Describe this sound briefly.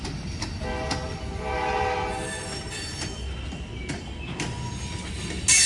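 Freight train of loaded covered hopper cars rolling slowly past, a steady rumble with wheels clicking over rail joints and a switch.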